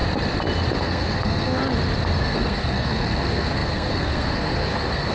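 Crickets chirping in a fast, even rhythm of about five high chirps a second, over steady background noise. The chirping breaks off for a second or so, then resumes.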